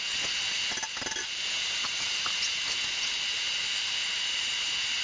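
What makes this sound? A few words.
hammer on anvil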